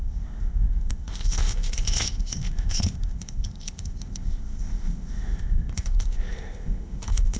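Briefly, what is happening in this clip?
Metal climbing gear on a trad rack, carabiners and protection, clinking and jingling in irregular clusters of sharp clicks as the climber moves, over a steady low rumble.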